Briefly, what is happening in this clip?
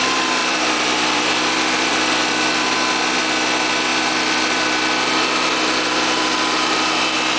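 Freshly rebuilt Honda EV6010 generator engine running steadily just after its first start-up, with a steady high whine above the engine note.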